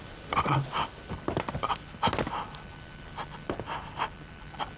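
Scattered small clicks and soft rustles of people moving in heavy robes, the loudest just under a second in.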